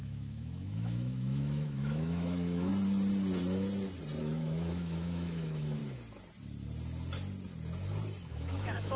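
Rock-crawling Jeep's engine revving in long rises and falls as it climbs over rock ledges, with a short drop in revs about six and a half seconds in before it picks up again. A few brief high squeaks near the end.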